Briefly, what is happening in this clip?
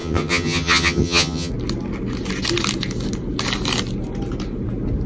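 Wrapper of a Panini Prism soccer card pack crinkling and tearing as it is opened by hand.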